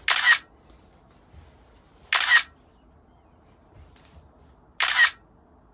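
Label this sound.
camera shutter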